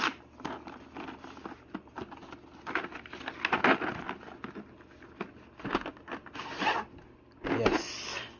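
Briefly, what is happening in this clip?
Hands handling packaging: crinkling plastic shrink wrap and a cardboard box being opened, with a hard plastic socket-set case scraping as it slides out. The handling makes irregular rustles, crackles and clicks.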